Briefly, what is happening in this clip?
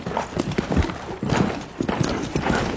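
Hoofbeats of a young stallion moving about with a saddle on his back for the first time.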